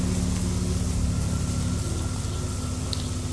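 Water at a rolling boil in a large aluminium pot of cut green beans, a steady bubbling, with a low steady hum beneath.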